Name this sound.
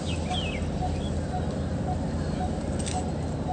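outdoor ambience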